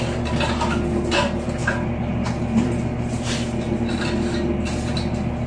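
A few light knocks and scrapes of a utensil against a mixing bowl while thick cheesecake filling is poured out, over a steady low hum.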